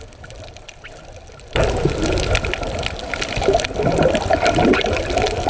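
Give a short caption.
Water sloshing and gurgling around a snorkeler's underwater camera.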